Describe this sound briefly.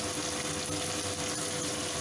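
Chopped tomatoes, capsicum and grated ginger sizzling steadily in hot oil in a metal kadai.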